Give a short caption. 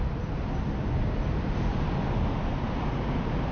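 Steady road and traffic noise from a car driving through city streets.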